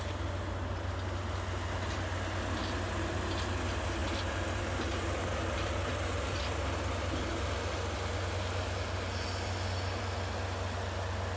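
Train hauled by a DE10 diesel-hydraulic locomotive passing slowly, with a steady low diesel drone. A few faint clicks come midway.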